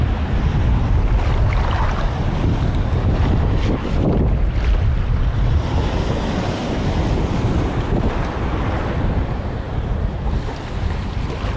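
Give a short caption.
Choppy sea surf washing over shallow reef, with strong wind buffeting the microphone as a steady low rumble.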